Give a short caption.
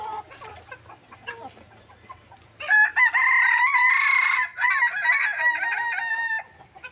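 Kukuak Balenggek roosters calling.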